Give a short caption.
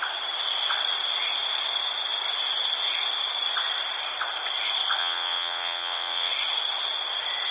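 Steady chorus of crickets and other insects: continuous high-pitched trilling, with faint short ticks in small groups throughout.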